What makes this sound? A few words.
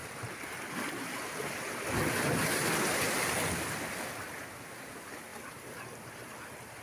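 sea waves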